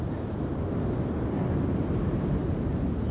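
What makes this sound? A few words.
wind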